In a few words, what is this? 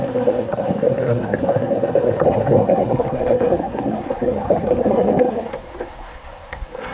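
swimming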